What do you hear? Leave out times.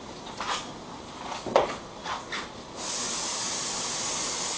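A few knocks and clatters.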